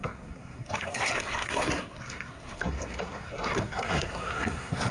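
Double-bladed kayak paddle strokes splashing and dripping in the water, in two spells, with a few sharp knocks near the end.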